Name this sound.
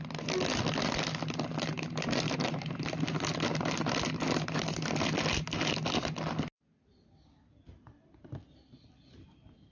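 snack bag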